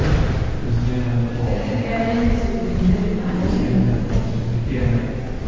Srednja ekonomska in trgovska šola, Nova Gorica, Slovenija - Sprehod po srednji ekonomski in trgovski šoli
Corridor small talk.
Srednja ekonomska in trgovska šola Nova Gorica
Nova Gorica, Slovenia, 7 June 2017